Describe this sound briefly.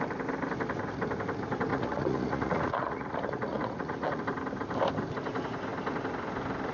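A small boat's outboard motor idling steadily.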